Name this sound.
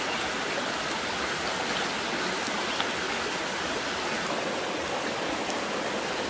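stream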